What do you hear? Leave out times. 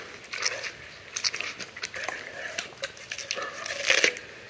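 A Bernese Mountain Dog and a yellow Labrador biting and chewing watermelon, with many short, crisp crunches as the fruit and rind break.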